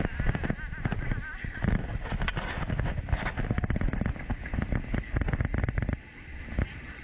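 Log flume boat and track rattling and clattering in quick, irregular clicks over a low rumble as the boat tops the lift and runs into the water trough; the clatter eases off about six seconds in.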